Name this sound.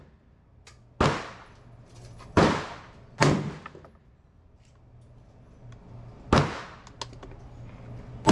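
gunshot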